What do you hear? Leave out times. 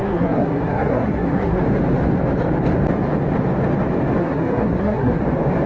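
Class 387 electric multiple unit running at speed, heard from inside the carriage: a steady running noise of wheels on rail.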